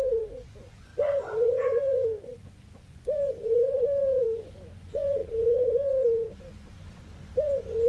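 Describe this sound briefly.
Ringneck dove cooing.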